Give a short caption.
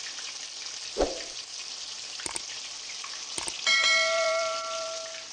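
Coated chicken pieces deep-frying in hot ghee, a steady bubbling sizzle.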